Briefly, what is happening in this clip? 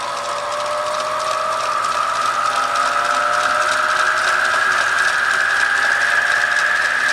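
A modified turntable's brushed motor spins the platter up to very high speed.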